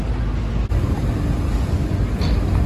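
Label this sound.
wind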